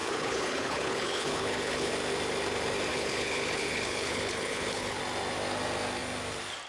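Cordless reciprocating saw cutting through a wooden block held in a vise. It runs continuously with a motor whine that rises in pitch about a second in, then cuts off near the end as the cut finishes.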